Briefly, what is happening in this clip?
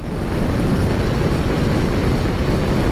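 Riding noise on a Honda NC750 motorcycle at road speed: a steady rush of wind over the helmet-mounted microphone with engine and road noise underneath.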